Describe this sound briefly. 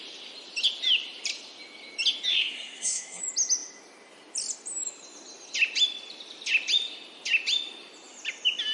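Several songbirds singing at once in a dense, continuous chorus of high chirps and quick downward-sweeping notes.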